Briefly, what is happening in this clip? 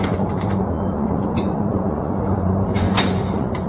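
Short metallic clicks and creaks from a wire shopping cart's caster wheel being worked by hand, in a few scattered bursts over a steady low hum.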